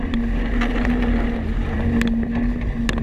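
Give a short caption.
Wind buffeting the microphone and water rushing past the hulls of a Hobie Cat 16 catamaran sailing fast, with frequent knocks and a low steady hum that comes and goes.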